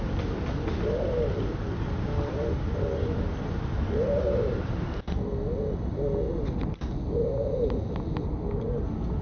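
A pigeon cooing in low, repeated phrases: a long rising-and-falling coo followed by a few shorter coos, the pattern coming round about every three seconds.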